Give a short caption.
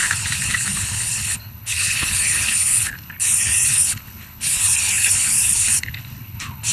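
Aerosol can of chrome spray paint hissing in five bursts.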